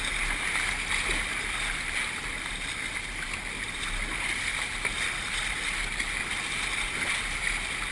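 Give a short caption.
Whitewater rapids rushing and splashing over and around a kayak's bow in a steady, unbroken wash, heard through a GoPro camera's housing.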